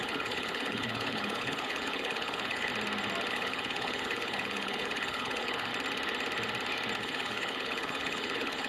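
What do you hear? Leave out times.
Film projector running, a steady mechanical whirr that holds constant throughout.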